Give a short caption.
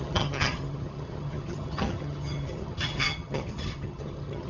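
Wooden spatula stirring broccoli and pork in a simmering nonstick wok, over a steady hum.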